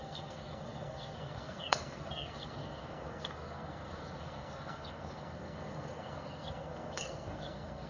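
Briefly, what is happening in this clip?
Small birds chirping in short, scattered calls over a steady low background noise, with two brief clicks.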